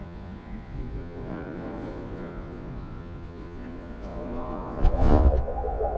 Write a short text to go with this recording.
inside the small art gallery of the cultural venue rafo. sound impression from a media exhibition about danger in the cities, international city scapes - social ambiences, art spaces and topographic field recordings